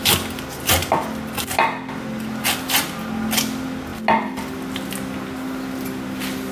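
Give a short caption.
Chef's knife cutting the rind off a pineapple on a wooden cutting board: irregular slicing strokes and sharp taps of the blade on the board.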